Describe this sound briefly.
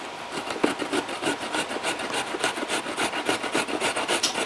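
An apple being shredded by hand on a handheld grater.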